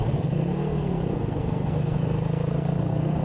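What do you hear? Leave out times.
Motorcycle engine running under way, its pitch climbing as it accelerates and dropping back several times as it shifts gears, over a steady rush of wind and road noise.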